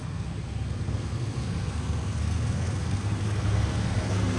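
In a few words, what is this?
engine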